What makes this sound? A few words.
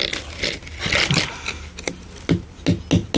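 chisel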